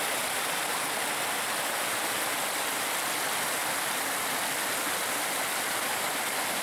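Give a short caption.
Steady rush of river water pouring over a low rock ledge of a small waterfall and through the rapids below it.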